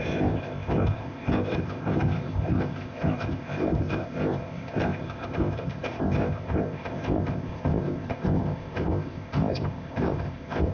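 Siemens iQ300 front-loading washing machine drum starting to turn in the wash cycle: the wet, sudsy laundry tumbles and the water sloshes inside the drum in uneven surges, over the hum of the motor.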